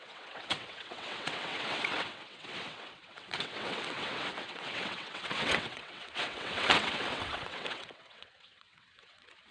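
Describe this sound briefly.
Dense rustling of leaves and branches and crunching of dry leaf litter as someone pushes through thick undergrowth, with sharp snaps of twigs.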